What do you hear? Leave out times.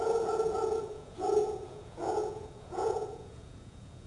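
Puppies barking at play: a run of short, repeated barks, about eight in all.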